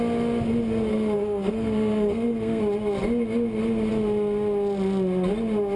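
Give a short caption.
Renault Clio Cup race car's engine heard from inside the stripped cabin, running hard at steady revs.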